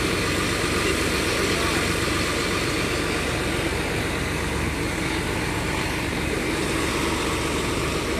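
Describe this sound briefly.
Charter coach's diesel engine idling steadily.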